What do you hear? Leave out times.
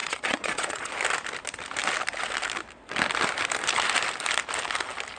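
Butcher paper being folded and crumpled by gloved hands as it is gathered into a wrapped bundle: irregular rustling and crinkling.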